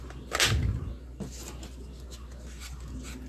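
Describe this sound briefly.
Plastic clicks of a toy foam-dart blaster being handled.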